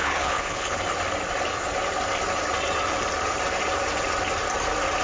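Chicken curry simmering in an open pot on the stove: a soft, steady bubbling hiss.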